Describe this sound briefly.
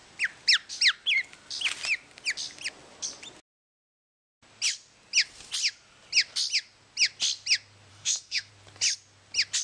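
Baby figbird begging with its beak gaping.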